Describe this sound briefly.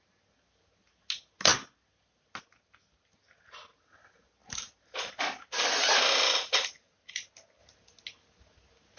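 Hands handling a smartphone and its small plastic parts.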